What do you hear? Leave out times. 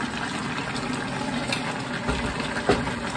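Mussels and vegetables in broth simmering and bubbling in an uncovered pan, a steady bubbling hiss.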